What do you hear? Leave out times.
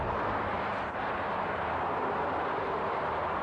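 Road traffic passing on a dual carriageway: a steady rush of tyre and engine noise from cars and lorries.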